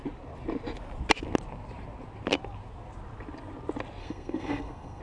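Outdoor crowd ambience: scattered voices of people walking about over a steady low rumble of wind on the microphone. A few sharp clicks come in quick succession in the first half.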